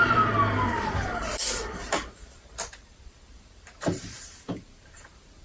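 Makita sliding miter saw's blade coasting down after a cut, a falling whine that fades out over about two and a half seconds, with a low hum that stops after about a second. Then a sharp click and a few light clicks and knocks as a tape measure is handled against the board.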